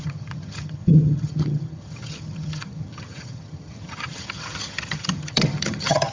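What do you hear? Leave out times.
Handling noise as a microphone stand is moved and adjusted: scattered knocks and clicks.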